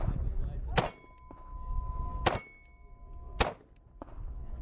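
A Glock 21 Gen 4 .45 ACP pistol is fired four times, one to one and a half seconds apart. Each shot is followed by a long metallic ring from steel targets being hit.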